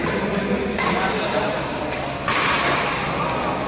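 Badminton rackets hitting the shuttlecock in a doubles rally: a light hit just after the start, a sharp crack about a second in, and a loud hit about halfway through that echoes in the hall.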